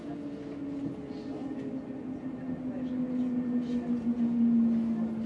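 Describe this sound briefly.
RER A MI84 electric train heard from inside the carriage.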